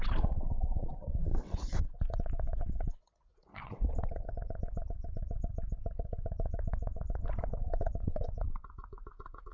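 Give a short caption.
Flute playing mixed with water gurgling and bubbling, in irregular loud swells broken by short gaps.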